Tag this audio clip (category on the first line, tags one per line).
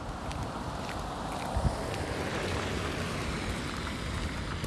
Soundscapes > Urban
tampere
vehicle
car